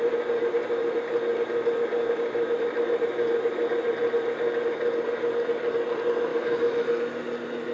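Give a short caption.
Electric stand mixer running steadily, its flat beater beating eggs into butter cake batter in a glass bowl.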